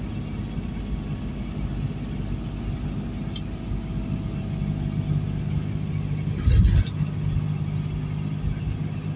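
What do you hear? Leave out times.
Loaded semi-truck's engine running steadily with road noise, heard from inside the cab.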